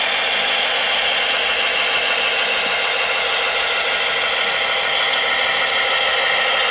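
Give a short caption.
HO-scale Piko model diesel shunter running slowly along the track while hauling a covered wagon.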